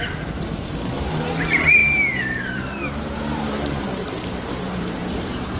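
A child's high-pitched squeal, about one and a half seconds in, falling in pitch over about a second, with a brief higher cry near the start. Under it runs a steady low traffic hum.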